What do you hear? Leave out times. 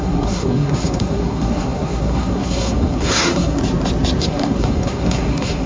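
Graphite pencil scratching on paper in short strokes and stretches of shading.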